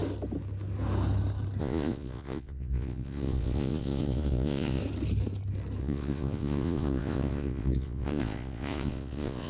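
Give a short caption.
Irregular rustling and scraping with scattered knocks as a large lingcod is handled and packed into an insulated ice bag, over a steady low hum.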